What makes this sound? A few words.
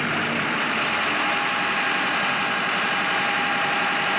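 tractor engine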